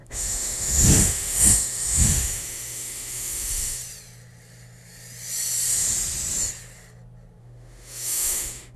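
Hissing close to the microphone in three long swells, the first and longest carrying three low thuds like puffs of air on the mic.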